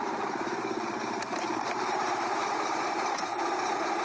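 Motor vehicle engine running steadily with a fast, even pulse, heard from inside a car cabin.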